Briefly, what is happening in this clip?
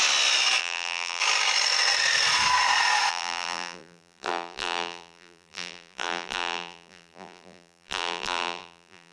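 Electric circular saw cutting into a large timber, its whine wavering in pitch under load.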